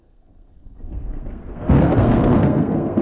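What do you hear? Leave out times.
A close thunderclap from the highveld storm.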